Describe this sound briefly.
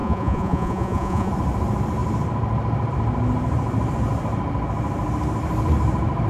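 Kintetsu 6020-series electric train running, with a steady rumble of wheels on the rails.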